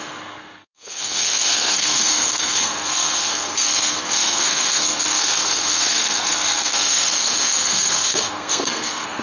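Thin plastic bag rustling and crinkling unevenly as a raw chicken breast is handled out of it, with a short thump near the end as the breast is laid on a plastic cutting board.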